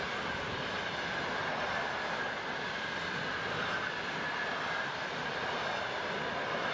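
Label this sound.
passenger train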